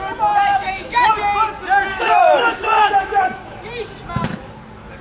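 Several voices shouting and calling out across a football pitch, then one sharp thump of the football being struck about three-quarters of the way through.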